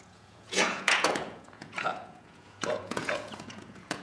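Apples dropped from a basket onto a stage floor, hitting and bouncing in a series of uneven thuds and taps, a pair about a second in, then more around two and three seconds.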